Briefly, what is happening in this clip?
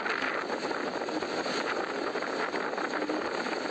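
Steady rush of wind and vehicle noise from riding along a road, with no distinct engine note.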